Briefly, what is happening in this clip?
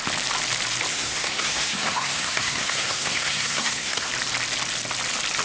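Whole scorpionfish (kasago) deep-frying in 160 °C oil in an iron frying pan, the oil sizzling and bubbling hard: the first fry of a double-fry.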